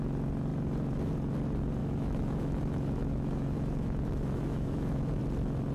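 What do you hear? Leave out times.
Kawasaki motorcycle's engine running steadily at highway cruising speed, heard from the rider's seat under a constant rush of wind and road noise.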